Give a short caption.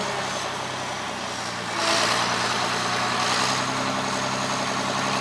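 John Deere 644A wheel loader's diesel engine running under load, its pitch rising and falling as it works. A faint high whine glides above it, and a few short knocks come through.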